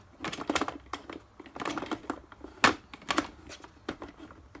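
Irregular clicks and light metallic clinks as an adjustable ratcheting handle is turned by hand onto the backrest bolt of an office chair's steel seat plate, with one sharper knock a little under three seconds in.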